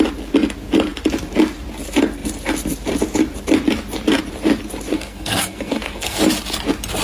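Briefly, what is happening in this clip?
Crushed ice being chewed right at a clip-on microphone.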